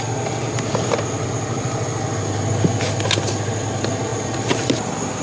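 Paperback books being handled on a wooden shelf: scattered soft taps and clicks over a steady low hum, with one sharp knock about four and a half seconds in.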